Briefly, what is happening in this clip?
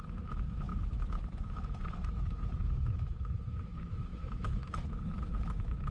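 Vintage electric tram running along its track.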